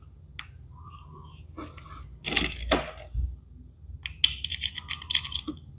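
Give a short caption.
Small hard plastic toy accessories clattering and clicking against each other as they are picked through and handled, in several short bursts with quiet gaps between.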